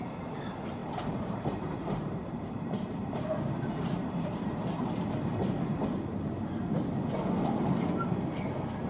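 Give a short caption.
Container freight train's loaded flat wagons rolling steadily past, a continuous rumble with frequent short clicks and knocks from the wheels running over the rails.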